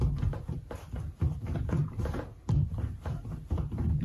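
Soft clay coil rolled back and forth under the palms on a worktable: faint, irregular rubbing and light thumps, with one sharper knock a little before three seconds in.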